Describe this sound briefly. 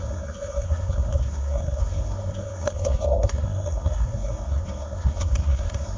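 Electric gear motors of a Huina RC excavator whining steadily as the boom and bucket move, over a low rumble.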